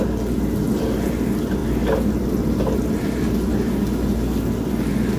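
Ground-beef burger patties sizzling steadily on an open George Foreman electric grill, with a few light clicks of a utensil as they are moved.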